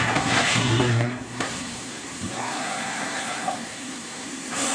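Haas HS-1RP horizontal machining center in its tapping cycle: coolant spray hissing over a low motor hum, cutting off about one and a half seconds in. A short motor whine then rises and falls, and near the end a new hiss starts with a steady high whine.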